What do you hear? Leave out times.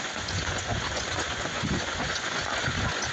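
Heavy rain falling and splattering on wet pavement, a steady hiss with scattered sharp drop ticks.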